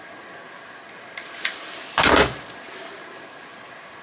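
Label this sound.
acrylic gems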